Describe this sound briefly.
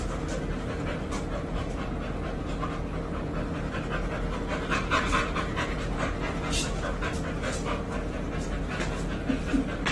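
Labrador dog panting steadily, with a few louder bursts along the way.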